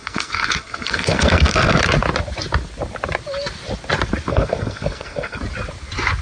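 Boots and clothing scuffing and scraping against granite as a climber works down a narrow rock crack, loudest for about a second just after the start, then fainter. There is a brief high whine about three and a half seconds in.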